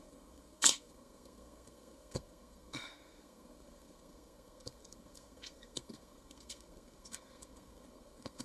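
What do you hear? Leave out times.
Sparse, faint clicks and small scrapes of hands and pliers working stiff electrical wires and twist-on wire connectors at a dishwasher's metal junction box.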